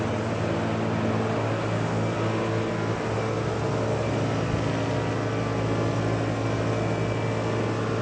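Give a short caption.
Vario CH-47 Chinook scale model helicopter in flight, its tandem rotors and drive running with a steady hum that holds an even level throughout.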